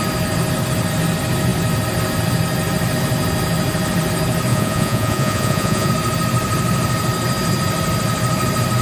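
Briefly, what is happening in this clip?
Helicopter in flight heard from inside the cabin: a steady drone of rotor and engine, with a constant high whine over it.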